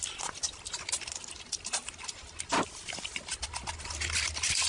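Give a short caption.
Close-miked chewing and wet mouth smacking as curried meat is eaten by hand, with many small sticky clicks and a few louder stretches of squelchy chewing.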